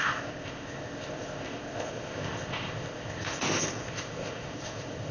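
A sharp knock just after the start, then a louder brief clatter about three and a half seconds in as a large black dog pushes its muzzle into a metal water bowl in a raised stand. Low, even room noise between the two.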